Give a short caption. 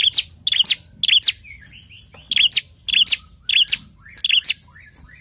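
A caged prenjak singing.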